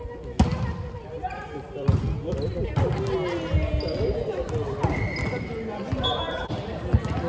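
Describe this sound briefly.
Indoor volleyball rally in a sports hall: the ball is struck and thuds repeatedly, sneakers squeak briefly on the wooden court, and players call out, all echoing in the hall.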